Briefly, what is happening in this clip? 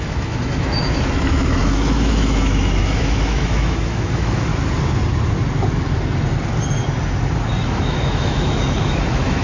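City bus engines in busy street traffic as buses pull in to a stop and away again, with motorbikes passing.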